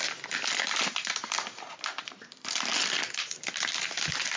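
A crinkly plastic blind bag rustling and crinkling as hands handle it, with a short lull about two seconds in before the crinkling resumes.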